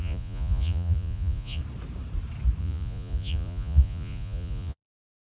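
Steady high insect drone with short chirps about once a second, over wind gusting on the microphone. The sound cuts off abruptly about four and a half seconds in.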